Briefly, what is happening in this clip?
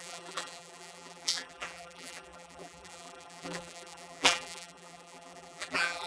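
Close-miked mouth sounds of someone chewing a sushi roll.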